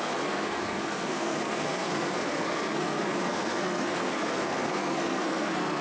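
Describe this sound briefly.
Spray foam gun hissing steadily as it sprays polyurethane foam onto a wall, growing louder and softer in long stretches, with a faint steady whine underneath.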